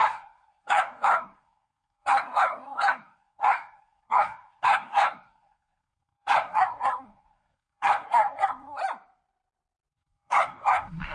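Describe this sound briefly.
Small dog barking over and over in short, sharp yaps, mostly in quick runs of two to four with brief pauses between.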